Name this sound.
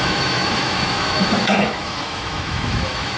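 steam locomotive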